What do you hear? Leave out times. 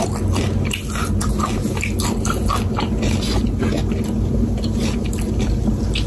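Close-miked chewing of crisp potato chips, a run of sharp crunches and mouth sounds.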